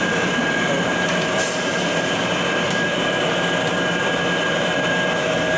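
Honey-extracting machinery running: the uncapping machine and extractor make a steady, loud mechanical din with a constant high-pitched tone in it. Two short clicks come about a second and a half and three seconds in.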